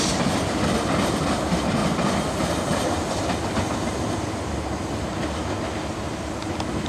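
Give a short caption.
NS Sprinter electric multiple unit running over the station trackwork.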